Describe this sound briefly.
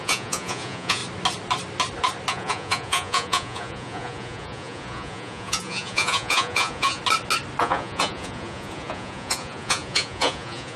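Metal spoons clinking and scraping against bowls as ice cream is eaten.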